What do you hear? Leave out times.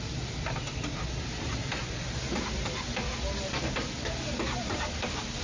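Metal spatula repeatedly clacking and scraping on a flat steel griddle as shredded chicken is tossed and chopped, over a steady sizzle.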